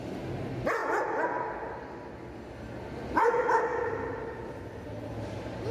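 A dog barking in a large, echoing covered hall: one bark about half a second in, then two quick barks about three seconds in, each ringing on briefly.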